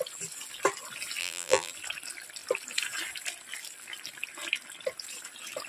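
A spatula stirring a thick meat and potato curry in a metal pot: faint, irregular soft clicks and scrapes.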